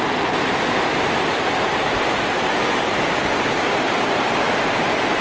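Steady rush of fast-flowing floodwater from a river over its banks, an even noise that does not change.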